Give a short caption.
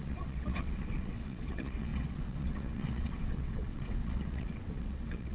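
Wind buffeting the microphone and choppy water slapping against the hull of a small open boat, a steady low rumble with a couple of light knocks early on.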